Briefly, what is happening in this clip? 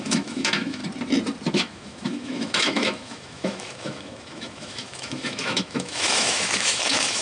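Thin titanium panels of a Pomoly T-Brick folding wood stove clinking and rattling as it is unfolded and assembled by hand, with dry leaves rustling underneath. The sound comes in irregular bursts, with a few sharp metal clicks.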